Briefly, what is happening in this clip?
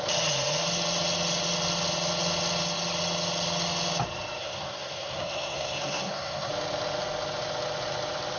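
Myford ML7 lathe running under power with a steady high whine.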